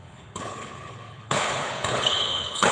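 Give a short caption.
Badminton rally: about five sharp racket strikes on a shuttlecock, irregularly spaced, each ringing on in the hall's echo.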